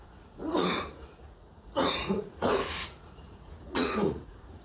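A person coughing, about five separate coughs roughly a second apart, two of them close together in the middle.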